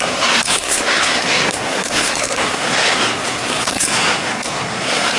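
Buckyballs neodymium magnet spheres clicking irregularly as a long strand of them is handled and straightened on carpet, with soft rustling of hands against the carpet.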